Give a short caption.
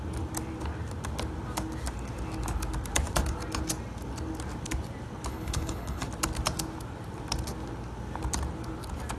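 Typing on a computer keyboard: a run of irregular key clicks with short pauses, over a faint steady hum.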